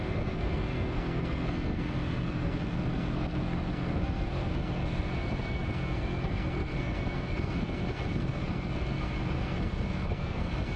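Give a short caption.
Yamaha F225 V6 four-stroke outboard motor driving a boat.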